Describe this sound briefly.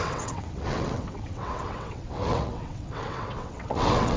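Black Labrador puppy breathing and snuffling through its nose, its mouth closed around a plastic watering can's handle: faint, irregular breathy puffs, about six of them.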